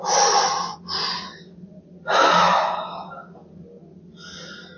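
A person breathing heavily during a side-lying spinal twist manipulation: two quick breaths in the first second and a half, a louder, longer exhalation a little after two seconds with a short falling voiced tone, then a faint breath near the end.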